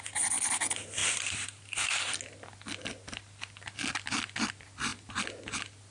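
Pencil scratching on sketchbook paper in quick, irregular strokes while a figure's legs are drawn in.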